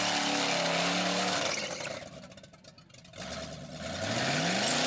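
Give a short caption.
Holden VB Commodore V8 doing a burnout: the engine is held at high revs while the rear tyres spin and screech.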